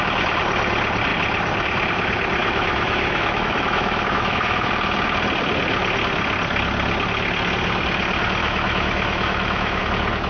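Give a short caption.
Mahindra tractor's diesel engine running steadily while its front loader lifts a load.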